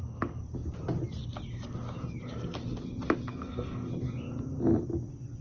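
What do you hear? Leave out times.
Scattered faint clicks and knocks from hands working on a string trimmer's fuel-line fittings. Insects buzz steadily behind them, with a few bird chirps.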